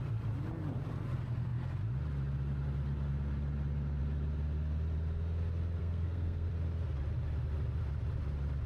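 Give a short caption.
Honda CBR1000RR's inline-four engine heard from the rider's seat at highway speed. The revs climb.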